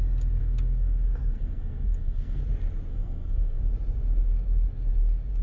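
Two Crossfire car-audio subwoofers playing loud, deep bass, a steady low rumble with a few faint clicks.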